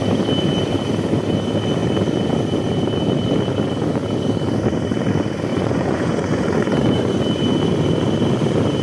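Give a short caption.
Helicopter hovering: steady rotor and engine noise, with a thin, steady high whine over it.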